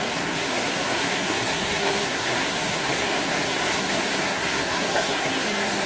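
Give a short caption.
Waterfall: a loud, steady rush of falling water with no breaks or changes.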